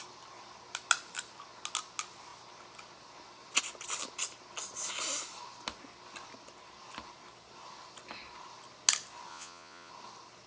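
Eating snow crab legs by hand: scattered sharp clicks and smacks of shell and mouth, with a short crunchy rustle about halfway.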